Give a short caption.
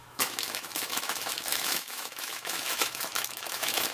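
Crinkling clear plastic packaging of a multi-pack of makeup sponges being handled and opened by hand.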